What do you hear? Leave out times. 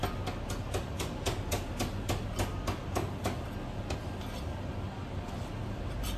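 Chinese cleaver chopping marinated cuttlefish on a thick wooden chopping block.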